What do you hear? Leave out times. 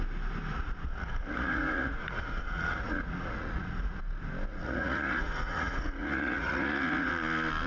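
Honda CRF250R dirt bike's single-cylinder four-stroke engine revving hard and easing off over and over under riding load, its pitch climbing and dropping repeatedly.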